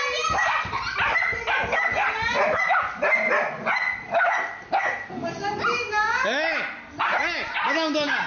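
Pitbull puppies yipping and whining in a quick, continuous run of short high-pitched calls, with a few longer rising-and-falling whines near the end.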